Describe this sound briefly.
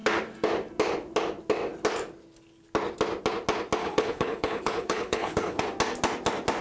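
A chisel driven by quick mallet taps into a kerfed hardwood block, chopping out the waste between the saw cuts.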